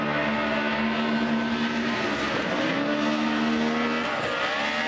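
Two drift cars running hard in tandem, a Ford Mustang leading a Subaru BRZ. The engines are held at high revs with a steady note. The revs dip about two and a half seconds in and again near the end, then climb back.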